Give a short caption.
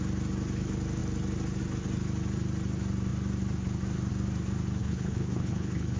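Motorcycle engine idling with its exhaust piped into a flexible aluminium duct hose used as a makeshift external silencer.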